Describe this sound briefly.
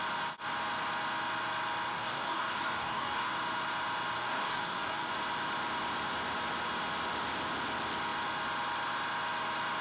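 Steady high whine of a radio-controlled model plane's motor and propeller, heard from a camera riding on the plane in flight, over a rush of air noise.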